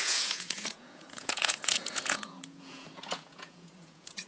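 Foil wrapper of a Pokémon booster pack being torn open: a continuous rip for about the first second, then scattered crinkles of the foil as the opened pack is handled.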